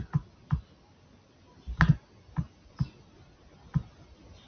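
Computer mouse clicking: about eight sharp clicks at irregular intervals, a couple of them in quick pairs.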